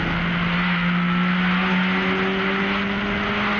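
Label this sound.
race car engine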